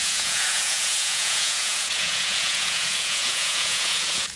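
Water poured from a jug into a hot kadai of fried potatoes and fish in spice masala, hissing and sizzling steadily as it hits the hot oil. The hiss drops away sharply about four and a half seconds in, with a couple of light knocks.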